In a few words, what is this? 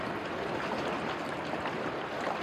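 ocean waves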